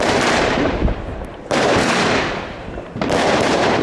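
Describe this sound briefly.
A Broekhoff Crown Collection 16-shot, 20 mm firework cake firing.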